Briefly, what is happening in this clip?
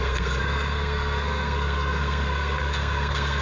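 Diesel engine of a heavy machine running steadily, heard from inside its screened cab, with scattered knocks and clanks.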